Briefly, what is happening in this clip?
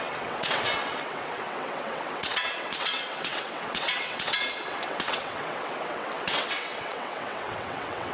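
Taurus TX22 .22 LR pistol fired through a fuel-filter suppressor.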